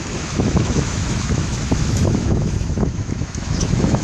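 Wind buffeting the phone's microphone: a continuous low rumbling rush that swells and dips with the gusts.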